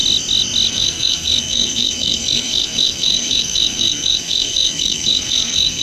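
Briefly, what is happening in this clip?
Night insect chorus of crickets.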